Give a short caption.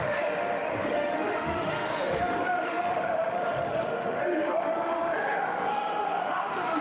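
Basketball game sounds in a gym: a ball bouncing on the hardwood floor during play, under continuous unclear voices from players and spectators.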